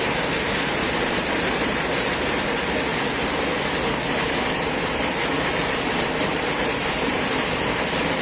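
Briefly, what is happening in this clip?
Wheel loader's diesel engine running steadily.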